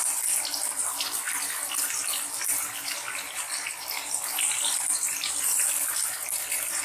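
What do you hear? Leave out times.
Onions, tomatoes and whole spices sizzling steadily in hot oil in a kadhai, a continuous crackle of many small pops and spits as the masala fries.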